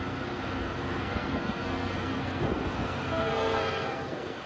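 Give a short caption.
Norfolk Southern diesel freight locomotive's air horn blowing for a grade crossing.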